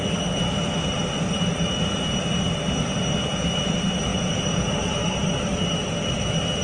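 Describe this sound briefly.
Steady jet turbine noise on an airfield: a low rumble with a constant high-pitched whine.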